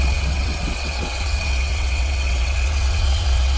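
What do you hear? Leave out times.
Rupes random-orbital polisher with a cutting pad running steadily, buffing compound into the paint: a steady machine hum with a whine over it.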